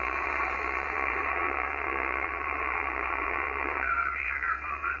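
Received single-sideband voice from an ICOM IC-7300 HF transceiver's speaker: steady band static with a voice faintly under it, narrow and thin in tone. About four seconds in, a clearer, stronger voice comes through the static.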